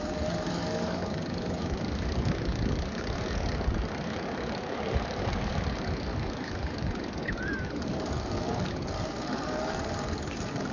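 Bicycle rolling along a paved path, a steady rumble of tyres with wind buffeting the handlebar-mounted microphone. A short high chirp comes about three quarters of the way through.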